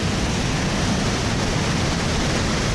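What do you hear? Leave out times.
Gentle surf breaking on a sand beach: a steady wash of wave noise, with a low rumble of wind on the microphone.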